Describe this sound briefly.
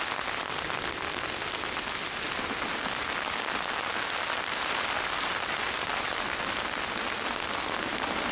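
Heavy thunderstorm rain: a dense, steady patter of close drop impacts.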